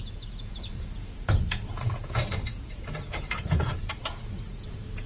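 Outdoor ambience of a steady high insect drone and a few short bird chirps in the first second, with scattered knocks and clicks from fishing tackle being handled on a wooden deck.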